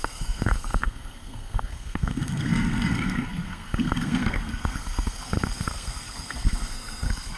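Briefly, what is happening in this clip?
Scuba breathing heard underwater.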